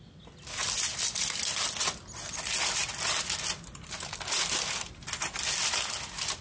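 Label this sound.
birds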